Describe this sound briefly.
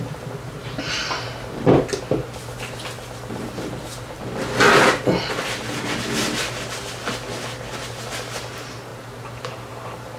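Handling noises at a table.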